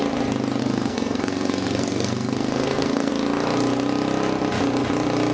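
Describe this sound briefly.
Yamaha 225DX Tri-Moto's single-cylinder four-stroke engine running steadily and loudly after being brought back to life in the restoration.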